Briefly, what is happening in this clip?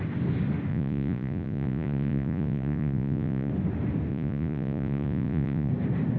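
Steam locomotive working a heavy train.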